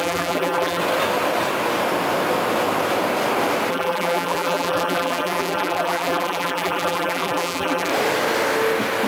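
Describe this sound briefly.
Tram running, heard from inside the passenger cabin: a steady rumble of wheels and body.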